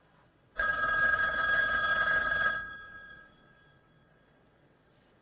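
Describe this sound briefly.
Telephone ringing.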